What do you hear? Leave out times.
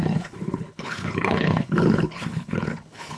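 Recorded roar from a toy dinosaur's sound feature.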